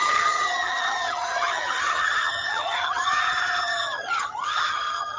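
Audience cheering and screaming at the end of a stage performance, with many long, high-pitched shrieks overlapping in waves.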